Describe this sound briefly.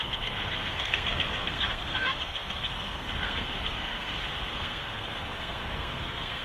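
Outdoor ambience at a bald eagle nest.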